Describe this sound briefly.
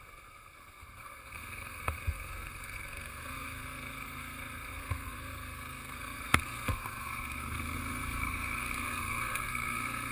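Dual-sport motorcycle engine running with wind noise on the helmet microphone.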